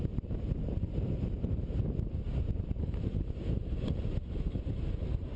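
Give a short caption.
Heavy wind rumble on a helmet-mounted GoPro's microphone from the airflow of a paraglider in flight.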